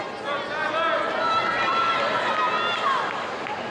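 Many overlapping voices of a crowd in a large arena, talking and calling out, with one longer held call in the middle and a few sharp claps or knocks near the end.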